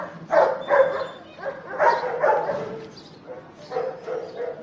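An animal calling loudly in short repeated bursts, in two clusters about half a second and two seconds in, with softer calls near the end.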